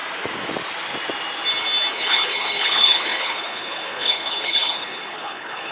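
Crowded street-food stall ambience with background voices chattering and a few short knocks early on, and a steady high-pitched tone held for about three seconds from about two seconds in.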